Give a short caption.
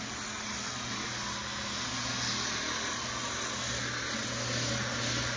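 Handheld power sander with a round pad running steadily against the car's steel roof, grinding the old paint off toward bare metal.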